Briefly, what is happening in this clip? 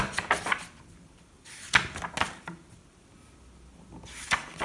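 Hardcover picture book being opened and its paper pages turned and smoothed flat by hand.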